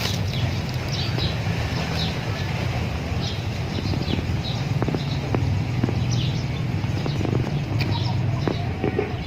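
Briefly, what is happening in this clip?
Live snakehead fish wriggling and flopping against each other in a plastic crate.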